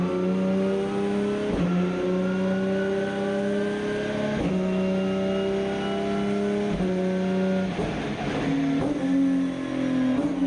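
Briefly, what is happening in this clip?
Hyundai Genesis Coupe 3.8 race car's V6 engine pulling up through the gears of a sequential gearbox under load on a chassis dyno. Each gear brings a rising engine note, cut by a quick, sharp shift break where the revs step down.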